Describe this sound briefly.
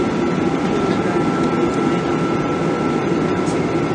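Steady cabin noise of a Boeing 737-700 jet airliner.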